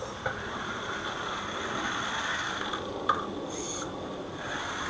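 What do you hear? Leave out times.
FTC competition robot driving on mecanum wheels: its electric drive motors and gearboxes give a steady high whine over a rattling drivetrain noise that rises and falls as it moves.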